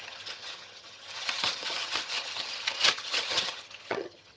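Bubble wrap and plastic packaging being pulled apart by hand, crinkling with irregular crackles.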